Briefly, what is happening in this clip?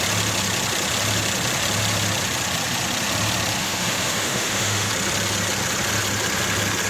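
Mazda 626 V6 DOHC 24-valve engine idling roughly, heard from over the open engine bay, with an uneven low pulsing.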